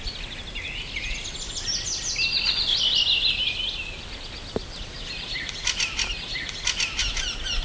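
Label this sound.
bird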